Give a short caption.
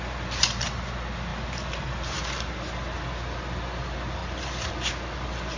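Metal tongs clicking and clinking against an air fryer basket and a metal pan as foil-wrapped ribs are lifted out, with foil crinkling: scattered light clicks over a steady low hum.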